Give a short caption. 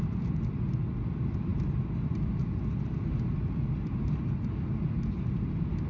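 Steady cabin noise inside a Boeing 737-800 heard from a window seat over the wing: the low, even rush of its CFM56 engines and airflow as it descends with flaps extended. Faint scattered clicks sit on top.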